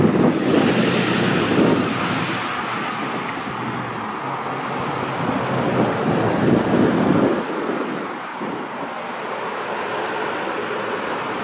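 Road traffic with wind on the microphone: cars passing on the road, the rumble swelling over the first two seconds and again around six to seven seconds in.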